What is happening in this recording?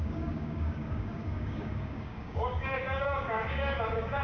Soundscapes > Urban
Ambience Mexico City Indios verdes paradero night Take 3
Ambience in Mexico City at Indios verdes subway station 11 pm.
Mexico-City, Perifoneo, Anuncio, Metro, CDMX, night, noche, indios, df, Ambience, Mexico, verdes, paradero